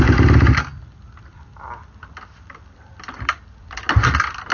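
Honda CRF150R's four-stroke single-cylinder engine, choked on a cold start, fires and runs briefly, then dies under a second in. A few short knocks follow near the end.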